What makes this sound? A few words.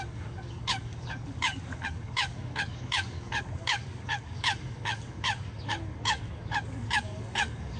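bird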